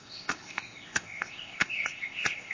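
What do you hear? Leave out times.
Stone pestle pounding garlic cloves in a small stone mortar.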